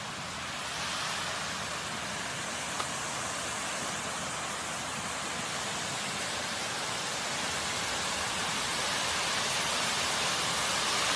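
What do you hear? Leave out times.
Flash-flood water rushing over the ground.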